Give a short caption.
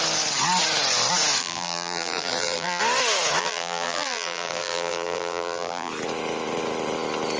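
Two-stroke petrol brushcutter cutting through undergrowth, its engine revving up and down over and over as the throttle is worked.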